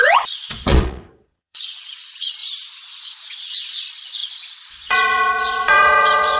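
Doorbell chiming ding-dong: two notes about four and a half and five and a half seconds in, ringing on, with birds twittering in the background. A thump sounds about half a second in.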